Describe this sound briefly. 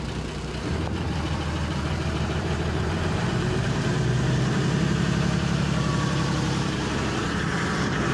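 Yanmar 6LP six-cylinder marine diesel engine running.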